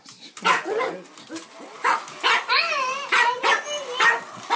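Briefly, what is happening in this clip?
A pig grunting, broken by several longer squealing calls.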